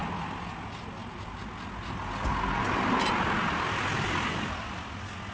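Road traffic: a passing vehicle's noise swells and then fades away over a few seconds. A couple of faint clicks come from the knife cutting the coconut.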